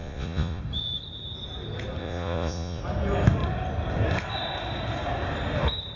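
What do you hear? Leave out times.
Voices in a large, echoing gym between volleyball rallies, with a string of sharp knocks from a ball bouncing on the hardwood court.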